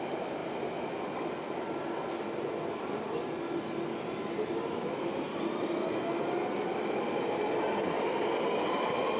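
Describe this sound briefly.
London Underground Central Line 1992 Tube Stock train pulling away from the platform: the whine of its traction motors rises slowly in pitch as it gathers speed, over the rumble and squeal of steel wheels on the rails.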